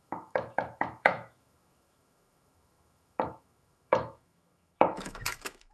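Knocking on a wooden door: five quick knocks, a pause, then two single knocks. A louder, rattling clatter of strikes follows near the end.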